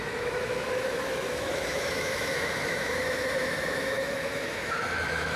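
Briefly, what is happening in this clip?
Electric go-kart motor whining at speed over a steady rushing hiss. The whine rises and falls a little in pitch as the kart speeds up and slows.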